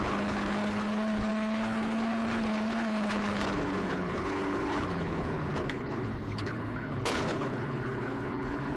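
Small speedway race car's engine running hard, heard from inside the cockpit. The pitch holds high, drops about three and a half seconds in as the car eases off for a turn, then climbs again near the end. A single sharp knock comes about two-thirds of the way through.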